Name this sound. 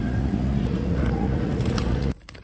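paper bag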